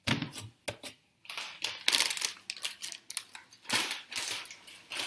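Hands handling glitter slime and its containers: an irregular run of short crinkling, squishing bursts.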